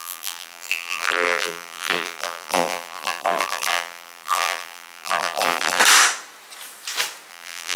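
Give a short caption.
Tableware being handled.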